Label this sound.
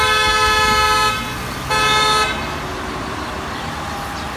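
car horn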